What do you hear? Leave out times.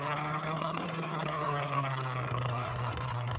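Go-kart engine heard from on board, its pitch climbing as it accelerates out of corners and dropping as it comes off the throttle into the next, over and over through the lap.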